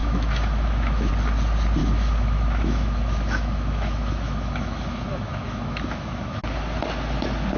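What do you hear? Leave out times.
Stiff push brooms scraping and sweeping across wet asphalt, with scattered short clicks and scrapes, over the steady low rumble of an idling engine.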